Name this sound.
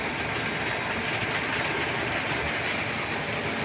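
rain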